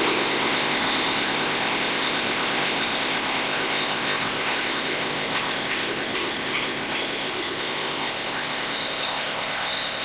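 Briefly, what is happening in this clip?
Rig-mounted, water-fed diamond core drill cutting through reinforced concrete. After a few short bursts.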